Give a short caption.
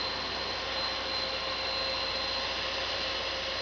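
HDPE plastic pipe extrusion line running: a steady machine drone with a constant high whine over it.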